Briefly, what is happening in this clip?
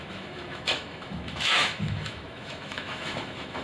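Padded cricket batting gloves being pulled onto the hands: a low rustle of fabric and leather with a few short scuffs.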